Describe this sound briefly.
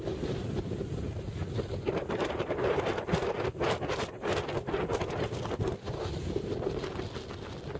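Strong wind buffeting the microphone.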